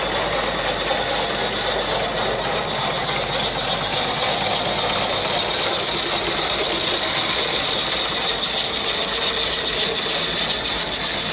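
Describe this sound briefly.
Mamod Meccano live steam engine running a Meccano-built O gauge locomotive.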